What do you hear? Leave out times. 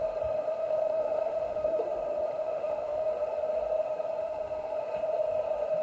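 Swimming-pool ambience: water splashing under a steady, unchanging hum.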